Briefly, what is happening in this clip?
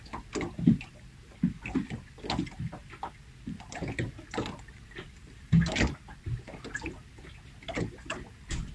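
Small waves lapping and slapping irregularly against the hull of a small anchored boat.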